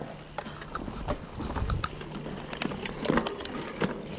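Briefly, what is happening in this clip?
Mountain bike riding over a rough dirt trail, with many short clicks and knocks as the bike rattles over rocks and a steady rolling noise underneath.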